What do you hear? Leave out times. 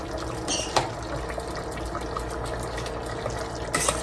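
Pork menudo simmering in a stainless steel pot while a metal ladle stirs it, with a few clinks and scrapes of the ladle against the pot. A steady low hum runs underneath.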